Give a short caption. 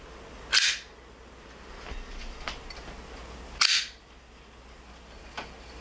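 Smith & Wesson M&P out-the-front (OTF) spring-assisted knives, freshly oiled, firing their blades out and snapping them back.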